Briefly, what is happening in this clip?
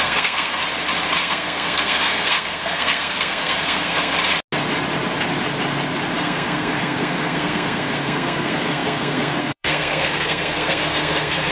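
Stone grist mill running and grinding corn: a loud, steady mechanical rumble with a constant rattle and a low hum.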